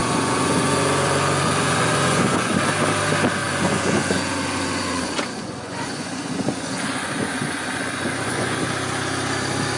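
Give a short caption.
A 1996 BMW R1100RT's boxer twin engine pulls the bike along, its pitch climbing in steps as it accelerates through the gears over a steady rush of wind.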